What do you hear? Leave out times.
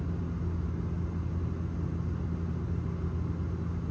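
Cabin noise of a Bombardier Dash 8 Q400 in flight, heard from a window seat inside the cabin. Its two Pratt & Whitney Canada PW150A turboprops and propellers keep up a steady low drone with a constant deep hum, over the rush of the airflow, during the descent.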